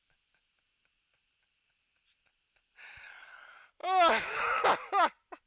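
A man draws a sharp breath in, then lets out one loud, sudden sneeze about four seconds in.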